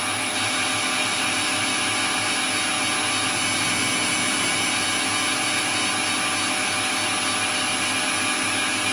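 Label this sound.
lathe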